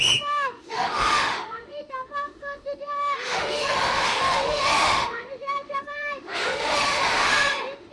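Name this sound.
children chanting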